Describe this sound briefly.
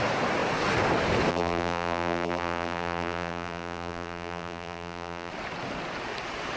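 Sea waves breaking and washing up a sandy beach.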